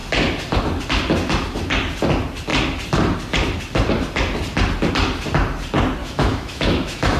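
Footfalls of two people jogging in place on a hard floor: a steady rhythm of about two to three steps a second.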